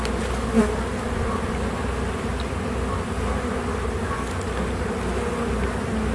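Steady hum of a honeybee colony, many bees flying around the hive, with one brief louder swell about half a second in.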